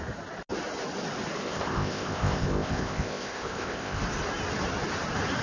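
Whitewater rapids rushing: a steady noise of churning river water. The sound drops out for a split second about half a second in, then comes back a little louder.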